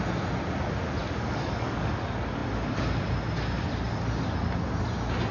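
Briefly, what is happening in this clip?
Steady city street traffic, with the engines of passing and idling vehicles making a continuous low hum.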